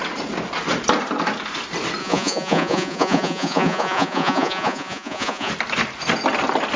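Ice cubes clattering and rattling as a bag of ice is emptied into a cooler over bottled drinks, with the plastic bag crinkling: a dense, steady rattle of many sharp clicks.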